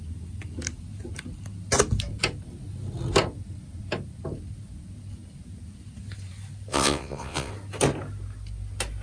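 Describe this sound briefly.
Plastic clicks, knocks and rattles as the snap-in mesh air filter of a split air conditioner's indoor unit is handled and slid out.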